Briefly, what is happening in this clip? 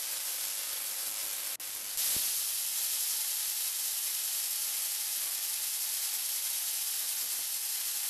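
Homemade spark-gap Tesla coil running, its spark discharges making a steady, loud hissing crackle.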